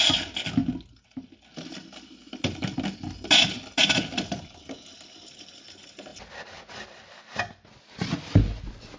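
Water spitting and gushing out of a newly spliced-in half-inch PEX cold-water line in uneven spurts as trapped air purges from the pipe. The loudest spurts come at the start, around three and a half seconds in and near the end, with a lower hissing flow between.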